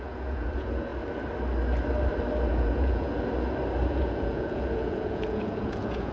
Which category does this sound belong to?
Soundscapes > Urban